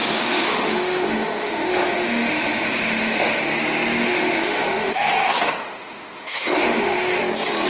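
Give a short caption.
Air-operated liquid filling machine running through its cycles: a steady mechanical whir punctuated by sharp pneumatic hisses and clicks.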